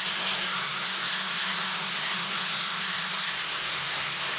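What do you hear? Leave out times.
Angle grinder with a sanding disc grinding down a steel weld on a hammer.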